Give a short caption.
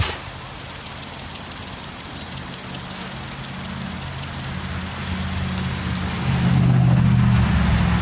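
Steady high-pitched insect chorus.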